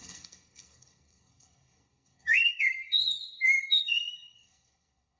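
Greater racket-tailed drongo singing a short phrase of four loud, clear whistled notes, the first sweeping sharply upward, starting about two seconds in.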